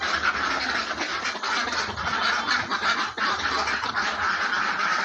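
Steady din of laying ducks quacking and chattering in their pen, with straw rustling and light clicks as duck eggs are picked up and set into a plastic basin.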